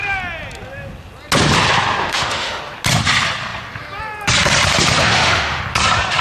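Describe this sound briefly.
Black-powder muskets firing blank charges one after another.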